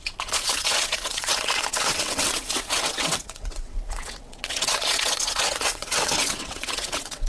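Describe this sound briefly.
Foil trading-card pack wrappers crinkling and tearing open, with cards shuffled and handled, in irregular bursts of rustling.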